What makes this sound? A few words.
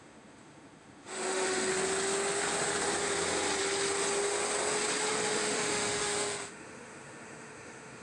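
chainsaw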